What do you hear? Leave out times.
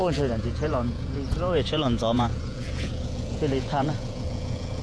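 A pickup truck's engine idling steadily under people talking.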